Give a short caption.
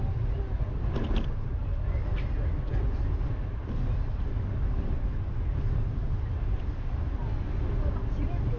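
Steady low rumble of wind buffeting a GoPro Hero 10 Black's microphone as a bicycle rides along.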